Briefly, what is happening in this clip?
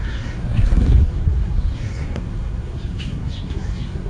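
Juvenile European starlings calling almost continuously in rapid short chirps, over a steady low rumble. A few louder low thuds break in.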